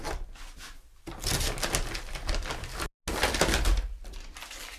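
Crinkling and rustling of MRE food pouches made of foil laminate and plastic as they are handled and set down on a table, with small clicks and knocks. The sound drops out completely for a moment just after 3 seconds.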